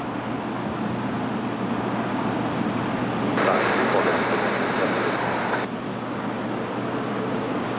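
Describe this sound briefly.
Jet airliner engines running loud and steady, a broad rushing noise.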